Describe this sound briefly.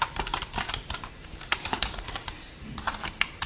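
Typing on a computer keyboard.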